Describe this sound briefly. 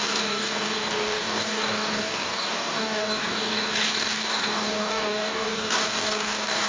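Upright bagless vacuum cleaner running on carpet with a steady high-pitched whine, and a few sharp cracks as crunchy debris is sucked up through it.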